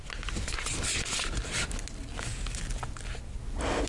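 Plastic pudding-cup four-pack being picked up and handled: a string of short sharp plastic clicks and taps with light crinkling.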